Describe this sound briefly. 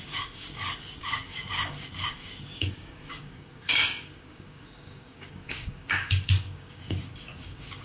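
Wooden rolling pin rolled back and forth over thin maida dough on a round rolling board.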